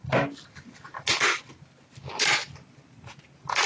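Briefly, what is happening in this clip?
Hands handling a hockey card box and its packs: a string of short, scattered clicks, taps and crinkles of card and packaging.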